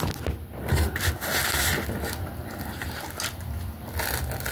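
Scattered clicks and rustles from a phone camera being handled close to the microphone, louder in the first two seconds. Near the end comes a bite into a toasted Reuben sandwich, with a few sharp clicks as the crust gives.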